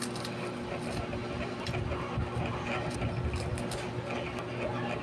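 Close-up chewing and crunching of a chocolate biscuit: soft irregular mouth thumps with small crisp clicks, over a steady low hum.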